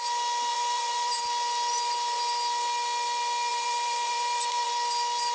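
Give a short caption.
White oak frame rail being shifted and set against a wooden crosscut sled on a table saw: light wooden rubbing and a few small clicks and knocks.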